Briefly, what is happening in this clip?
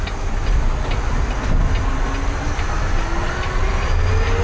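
Electric drive motor of a Peterbilt Model 579 battery-electric truck, heard from inside the cab, whining with a pitch that rises steadily as the truck accelerates in gear.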